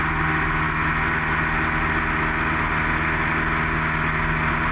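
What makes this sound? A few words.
airplane engine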